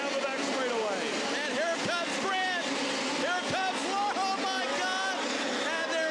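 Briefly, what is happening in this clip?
A pack of USAC midget race cars running on a dirt oval, several engines revving and backing off through the turns, their pitches rising and falling over one another.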